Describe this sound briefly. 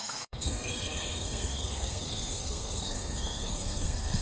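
Nature ambience of birds and insects: a steady high insect drone with repeated bird trills and scattered bird calls.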